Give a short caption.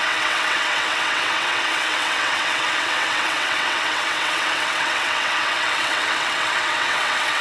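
Hot-air heat gun running steadily, blowing hot air onto a strip of PVC to soften it for bending: a constant rush of air with a steady motor hum.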